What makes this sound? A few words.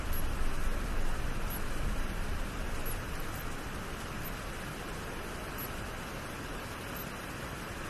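room noise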